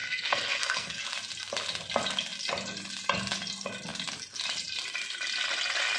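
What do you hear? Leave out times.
Whole spices frying in hot oil in an aluminium pot, stirred with a wooden spatula, making irregular scrapes and taps against the pan.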